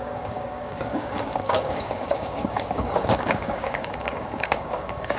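The small cooling fan of a RoadPro 12-volt thermoelectric cooler running with a faint steady hum, under irregular clicks, knocks and rustles as the soft-sided bag is handled and turned over.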